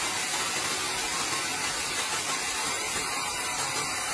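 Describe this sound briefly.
Sawmill band saw running with a steady, loud hiss as a large log on its carriage passes the blade.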